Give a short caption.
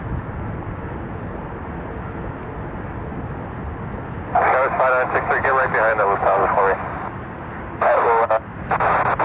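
Air-band radio chatter.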